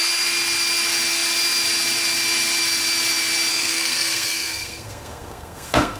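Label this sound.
belt sander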